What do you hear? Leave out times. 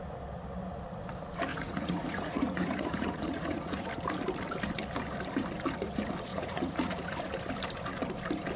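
Water pouring from a large plastic bottle into a metal cooking pot, a steady splashing stream.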